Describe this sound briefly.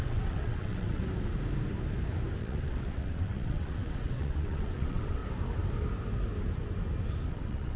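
City road traffic: a steady rumble of passing cars' engines and tyres.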